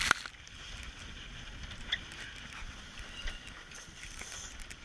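Spray from the racing catamaran's hull splashing up over the netting in a short loud hiss at the start, then a steady rush of water and wind with scattered clicks and knocks.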